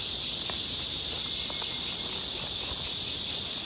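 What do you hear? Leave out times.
Steady high-pitched chorus of cicadas buzzing in the trees.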